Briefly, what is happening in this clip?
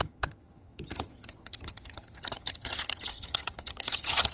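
Baseball card pack wrappers being torn open and crinkled by hand.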